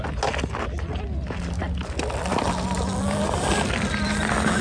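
Child's mini motorbike's motor giving a thin, steady whine as it pulls away, starting about two seconds in.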